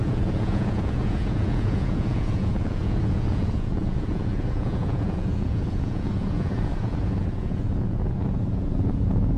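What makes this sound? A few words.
rocket engine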